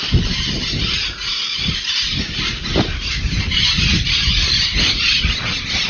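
Wind buffeting the microphone in irregular gusts, over a steady high chatter of many birds calling across the marsh.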